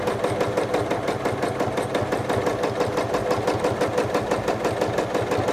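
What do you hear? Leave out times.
Domestic sewing machine free-motion quilting: the needle stitching continuously at a fast, even rate, starting at once and keeping a steady speed.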